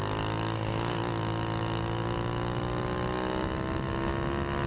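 Single-cylinder 110 cc kart engine running at speed, heard from on board, its note climbing slowly and steadily as it accelerates.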